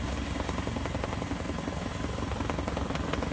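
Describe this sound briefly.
Helicopter rotor and turbine engines running steadily, heard from on board.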